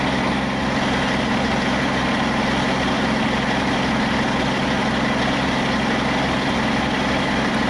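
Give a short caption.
A heavy engine running steadily with a low, even hum.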